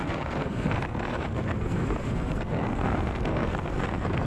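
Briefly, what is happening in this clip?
Steady wind rushing over the microphone, mixed with the rumble of the engine and tyres of a vehicle moving along a paved road.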